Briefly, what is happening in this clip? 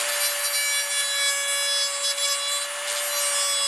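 A Dremel rotary tool with an abrasive cutoff wheel cutting through hard hand-saw steel: a steady high whine with a hissing grind, dipping slightly in pitch now and then as the wheel bites.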